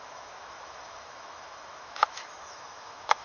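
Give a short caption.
Richard Kapeller survival knife chopping garlic on a wooden board: sharp, uneven knocks of the blade striking the wood, some in quick pairs, with pauses between runs of cuts.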